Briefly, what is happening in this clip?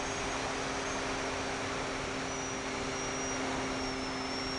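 Parkzone F4F Wildcat RC plane's electric motor and propeller running steadily in flight, heard from a camera taped to the airframe.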